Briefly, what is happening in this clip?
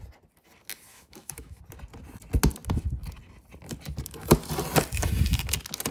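Product packaging being torn open and handled.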